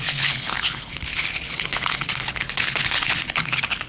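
Sesame seeds being sprinkled by hand onto cake batter: a quick, irregular run of small crinkling ticks.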